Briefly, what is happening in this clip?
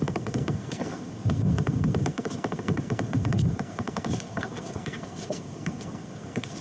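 Apple Pencil tip tapping and clicking on an iPad's glass screen during handwriting, in quick runs of light ticks.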